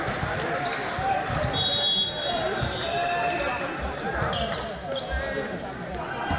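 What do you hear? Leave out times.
Indoor volleyball rally sounds in a large hall. The ball is struck and bounces with dull thuds, and sneakers squeak briefly and repeatedly on the court floor, under a steady din of players' and spectators' voices.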